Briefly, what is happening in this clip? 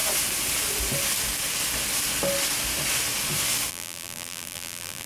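Stir-fry of chopped chicken, noodles, cabbage and carrots sizzling faintly in a hot sauté pan as a wooden spatula stirs and tosses it, with a few light knocks of the spatula against the pan.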